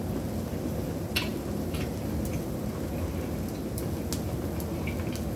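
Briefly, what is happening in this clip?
Close-up chewing and wet mouth sounds of a person eating king crab meat, with scattered small sharp clicks and taps from fingers, shell and plate.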